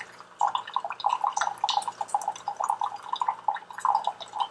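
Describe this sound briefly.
Keurig single-cup coffee maker running.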